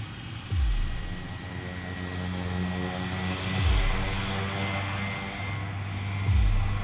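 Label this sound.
turboprop engine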